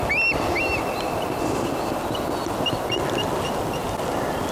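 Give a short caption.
A small bird calling faintly.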